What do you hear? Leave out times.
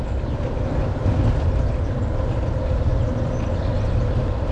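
Steady low rumble of wind and rolling noise while riding an e-bike, with a steady hum above it.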